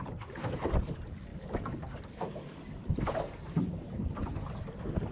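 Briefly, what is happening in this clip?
Wind buffeting the microphone over choppy sea water lapping against a small boat's hull, with irregular slaps and knocks.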